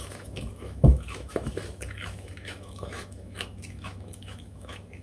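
A person chewing dry, crunchy hot chilli chips: a run of faint, crisp crunches, with one louder, deeper thump about half a second in.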